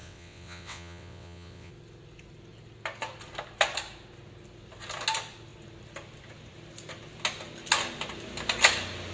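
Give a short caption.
Irregular sharp clicks and knocks of cookware and a portable gas stove being handled and set up.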